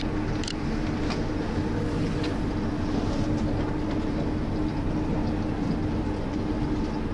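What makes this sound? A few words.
background hum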